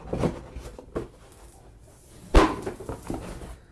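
Cardboard and moulded pulp packaging being lifted out of a box, with scraping and rubbing and a few light knocks. One loud thump comes about two and a half seconds in.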